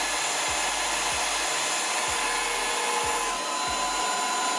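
ORFELD H01 cordless stick vacuum with a 200 W brushless motor running in turbo mode: a steady rush of air under a high motor whine. About three seconds in, the whine's tones shift slightly.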